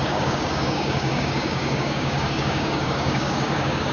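Steady background hiss with a low, even hum and a faint high whine: the recording's noise floor, with no distinct sound.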